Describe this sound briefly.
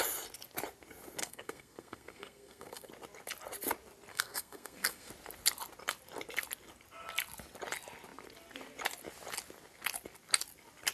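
Close-up mouth sounds of someone eating crunchy food: crisp crunches from biting into a jalebi and a raw onion ring, with chewing in between.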